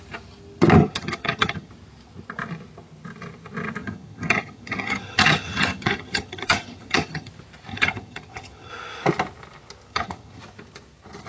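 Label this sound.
metal probes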